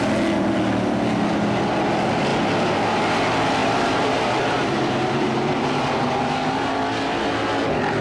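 Several open-wheel modified race car engines running at racing speed, loud, the pitch rising and falling as the pack accelerates and lifts through the turns.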